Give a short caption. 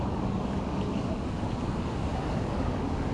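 Steady outdoor background noise, heaviest in a low rumble, with no single event standing out.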